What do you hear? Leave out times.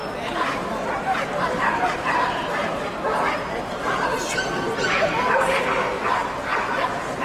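Dogs yipping and barking at intervals over the steady chatter of a crowd in a large hall.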